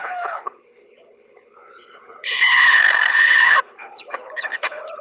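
A broody hen sitting on her eggs lets out one loud, harsh squawk of about a second, a little past halfway, then a run of short, quick clucks.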